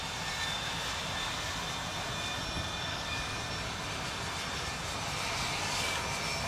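Two Aero L-39 Albatros jet trainers taxiing, their turbofan engines giving a steady rushing noise with a thin, steady high whine over it.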